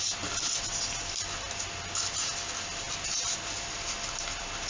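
Folded paper origami modules rustling and scratching softly in the hands as the points of one module are pushed into the pocket of the next, in short irregular rustles.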